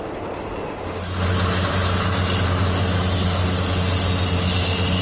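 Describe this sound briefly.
A diesel-hauled passenger train passing: locomotive engines running steadily and the cars rolling on the rails.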